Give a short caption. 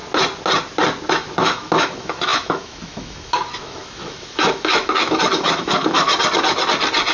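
Metal slotted spoon scraping and stirring diced onions across the bottom of a stainless steel stockpot, working loose the browned bits stuck there.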